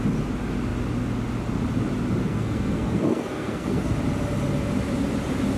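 Electric suburban trains at a station: a steady electrical hum with low tones, growing slowly louder as an EDI Comeng electric train draws in toward the platform.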